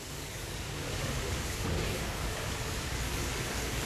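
Steady background noise, a hiss over a low rumble, broken by a single soft thump about two seconds in.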